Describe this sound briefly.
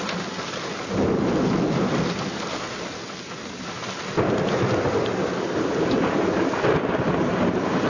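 Heavy rain and wind of a severe thunderstorm, a steady rushing noise.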